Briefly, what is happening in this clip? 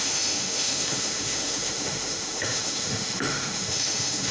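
Grilling vegetables sizzling with a steady hiss that slowly fades, the heat having just been turned down. A few light knocks.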